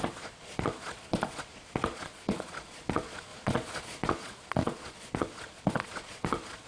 Sound effects > Human sounds and actions
footsteps, tile, walk
foley, footsteps, tile, walking